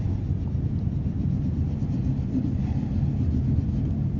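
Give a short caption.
Oil pastel rubbing and scratching on paper in steady colouring strokes, over a low steady hum.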